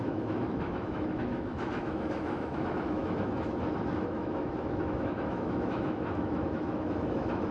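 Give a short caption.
B&M steel roller coaster train climbing its chain lift hill: a steady mechanical hum from the lift drive and chain.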